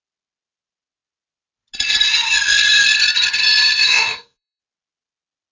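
A piece of metal scraped against metal, starting about two seconds in and lasting about two and a half seconds: a gritty, high-pitched scrape with several steady ringing metallic tones through it.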